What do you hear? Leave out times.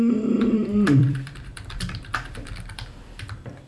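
Typing on a computer keyboard.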